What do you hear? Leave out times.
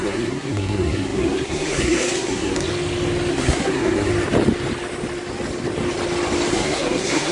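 Passenger motor boat under way: its engine drones with a steady hum.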